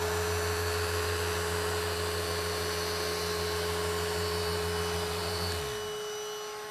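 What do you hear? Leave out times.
Festool Rotex sander running on a wood board, with a Milwaukee shop vacuum drawing the sanding dust through the tool's extraction hose.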